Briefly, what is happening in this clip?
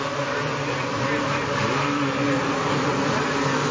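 A field of outlaw karts racing on a dirt oval, several engines running together in a steady, continuous drone.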